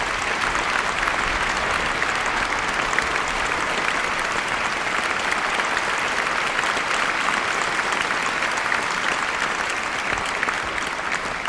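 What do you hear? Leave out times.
Audience applauding in a concert hall.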